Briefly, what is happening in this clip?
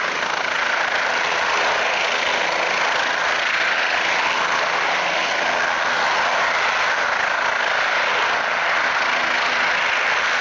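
Bell 407 helicopter hovering: its single turboshaft engine whines and the rotors run steadily and loudly.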